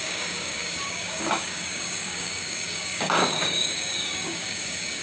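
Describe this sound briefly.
Steady hiss from a karahi of hot frying oil over a gas burner, with a faint sizzle from a few leftover fried bits. A few sharp utensil clicks break in.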